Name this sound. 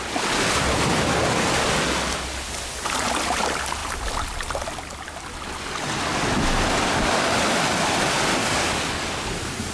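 ocean waves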